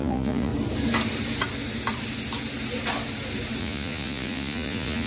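Food sizzling on a hibachi griddle, the hiss swelling about half a second in, with several light clinks of cutlery early on over a steady low hum.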